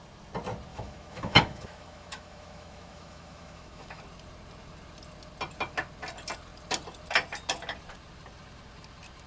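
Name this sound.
trailer hitch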